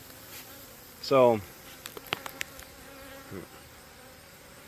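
Honeybees buzzing around a hive entrance, a steady hum. About one and a half seconds in, a person makes one short vocal sound with falling pitch, followed by a few light clicks.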